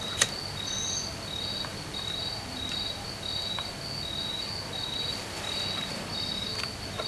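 Crickets chirping in steady, regular pulses, at least two of them at slightly different pitches. There is a single brief click about half a second in.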